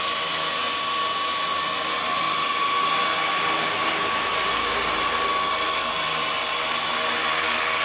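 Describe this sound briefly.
Electric 700-size RC scale helicopter hovering: a steady whine from its electric motor and drive, with the whir of the spinning rotors.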